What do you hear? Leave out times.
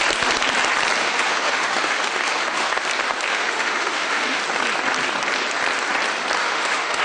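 Audience applauding: a few scattered claps.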